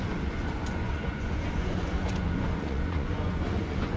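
Moving escalator running with a steady low rumble and a faint hum, over the general background noise of a large terminal hall.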